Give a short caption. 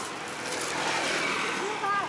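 A road vehicle passing close by.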